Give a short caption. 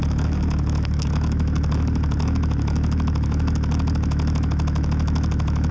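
Snowmobile engine idling steadily while stopped, close to the microphone.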